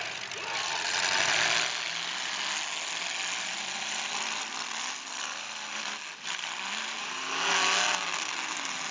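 Several demolition derby cars' engines running and revving at once, with the noise surging louder about a second in and again near the end.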